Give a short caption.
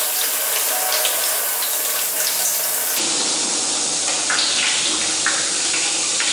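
Water running steadily from a spout and splashing over a hand.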